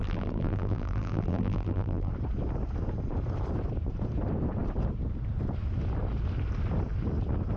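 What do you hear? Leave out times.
Steady wind buffeting the microphone over the rumble of knobby tyres on loose gravel and rock, with the constant clatter and rattle of a downhill mountain bike (a Pivot Phoenix carbon) bouncing over rough ground at speed.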